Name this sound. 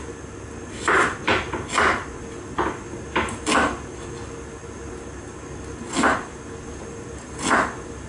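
cutting board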